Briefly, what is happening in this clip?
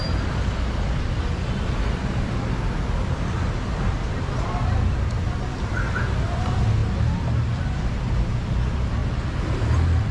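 Steady low rumble of road traffic and running vehicle engines, with faint voices in the background.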